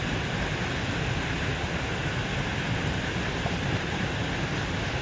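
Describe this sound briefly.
Steady, even rumbling noise of a train running, with no distinct wheel clatter.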